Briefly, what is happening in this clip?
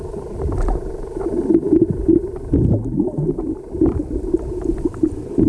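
Muffled underwater sound from an action camera in its waterproof housing: an irregular low rumbling and gurgling of water moving around the camera.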